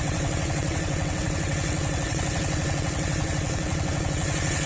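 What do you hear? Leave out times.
Engine of a portable bandsaw sawmill running steadily.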